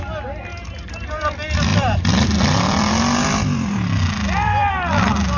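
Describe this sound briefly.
Demolition-derby pickup truck engines revving repeatedly.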